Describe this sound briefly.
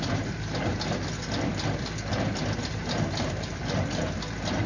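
Claas Markant 40 small square baler working in hay: a dense, steady mechanical clatter from the pickup and baling mechanism, over a tractor engine running steadily under load.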